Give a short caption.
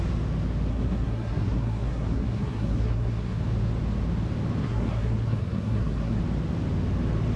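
Tour boat's engine running steadily with a low drone, under the rushing wash of the churned-up wake at the stern.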